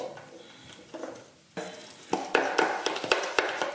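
Plastic scoop and tint brush clicking and scraping in a small plastic tub while hair bleach powder is mixed. Quiet at first, then a quick run of clicks and scrapes from about two seconds in.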